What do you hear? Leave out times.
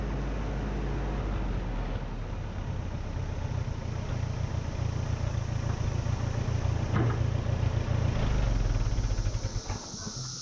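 1959 Allis-Chalmers D17 tractor's four-cylinder engine running steadily.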